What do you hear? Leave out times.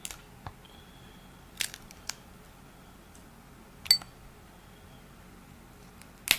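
Snow crab leg shells being cracked and snapped by hand.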